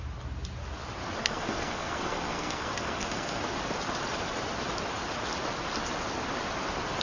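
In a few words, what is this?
rain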